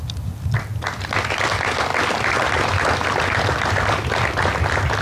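Audience applauding: many hands clapping in a dense patter that starts about a second in and builds.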